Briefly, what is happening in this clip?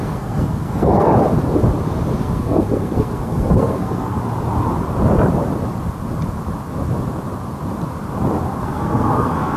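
Muffled outdoor ambience through an action camera's built-in microphone: a low rumble with wind on the microphone and scattered thumps.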